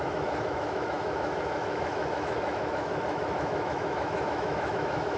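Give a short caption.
British Rail Class 47 diesel locomotive 47746 idling, its Sulzer twin-bank 12-cylinder engine running at a steady, constant pitch.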